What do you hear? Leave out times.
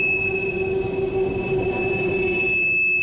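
Empty coal hopper cars rolling past on a curve, their wheels squealing steadily against the rail over a rumble.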